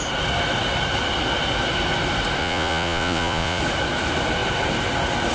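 Steady noise of a JR East E235-series commuter train car heard from inside, a low rumble with a few faint steady high tones over it.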